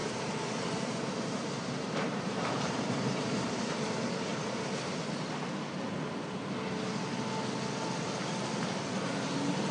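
Diesel engines of tracked hydraulic excavators running steadily on a demolition site, with a few faint knocks from the digging.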